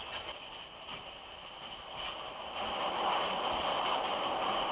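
Passenger train running, heard from inside the carriage: a steady running noise of the train that grows louder about three seconds in.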